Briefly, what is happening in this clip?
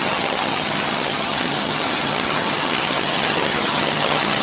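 Ocean surf breaking and washing up the beach, a steady rushing hiss.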